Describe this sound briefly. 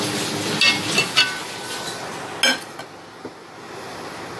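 Metal ladle clinking and scraping against a cooking pot as a piece of simmered beef is lifted out of the broth to check whether it is tender.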